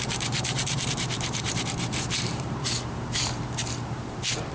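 Worn clutch-side ball bearing spun by hand. The balls rasp rapidly inside it for about two and a half seconds, then a few separate clicks follow as it slows. The rough noise is the sign of wear: it still turns but has little life left.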